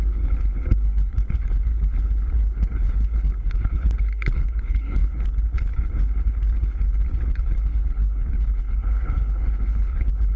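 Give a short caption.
Mountain bike descending a dirt and gravel trail at speed, heard from a bike-mounted camera: a steady heavy rumble of wind and tyre noise, with constant small rattles and clicks from the 29er's tyres and frame over the rough ground.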